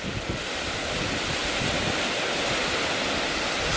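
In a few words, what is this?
crow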